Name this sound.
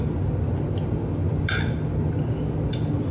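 fork and plate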